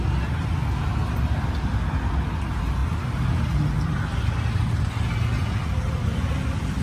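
A vehicle engine idling: a steady low rumble that does not change.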